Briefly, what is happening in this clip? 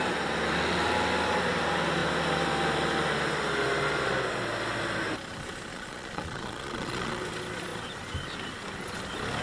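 Kubota M6040 SU tractor's four-cylinder diesel engine working under load while harrowing, its pitch rising and falling as the revs change.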